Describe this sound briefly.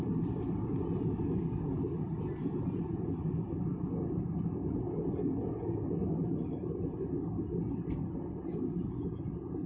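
Airbus airliner cabin noise in cruise: a steady low rumble of engines and airflow, with a few faint small clicks on top.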